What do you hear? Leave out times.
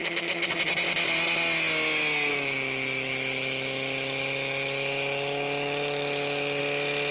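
Portable fire pump engine running at a steady idle.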